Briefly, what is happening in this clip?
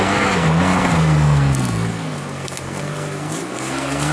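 Modified Suzuki Jimny's engine revving up and falling back again and again as the 4x4 crawls over a rutted dirt slope.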